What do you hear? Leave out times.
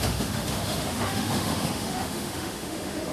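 A small family roller coaster train running along its steel track, with a steady rumble and a light clickety-clack rattle as it passes, and riders' voices over it.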